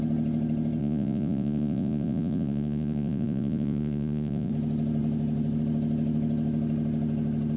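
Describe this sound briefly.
Toyota 2JZ inline-six engine, swapped into a Mk3 Supra, idling steadily.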